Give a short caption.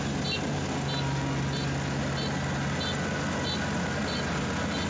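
Rice combine harvester's diesel engine and threshing gear running steadily under load.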